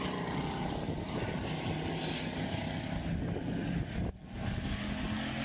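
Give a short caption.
Dirt-track stock car engine running steadily as the car laps the oval.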